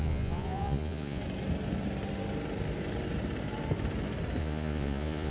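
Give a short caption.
Wind and road noise from a moving scooter, with the motors of nearby scooters and traffic, and muffled voices.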